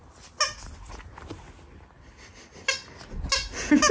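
A small dog bites and tugs a plush squeaky toy, giving several short, high squeaks spread through the few seconds, with the last ones clustered close together.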